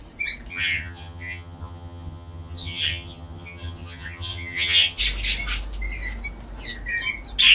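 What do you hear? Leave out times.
Small songbirds chirping and calling busily, many short overlapping calls.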